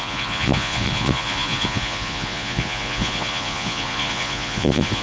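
A horse's hooves thudding on loose dirt as it runs, a few dull thumps with a quick cluster near the end, over a steady low hum like an idling engine.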